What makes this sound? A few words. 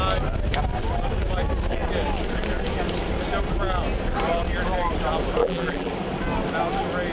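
wind noise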